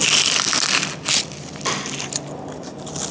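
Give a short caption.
Crunchy slime being squeezed and worked by hand, crackling and popping in three irregular bursts of many small clicks.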